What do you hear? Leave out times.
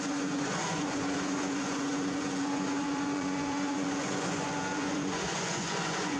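Diesel engine of a TKM200-10 amphibious backhoe running steadily under throttle.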